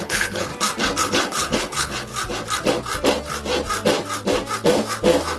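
Flat hand file rasping back and forth across the edge of a thin metal sheet in quick, even, repeated strokes.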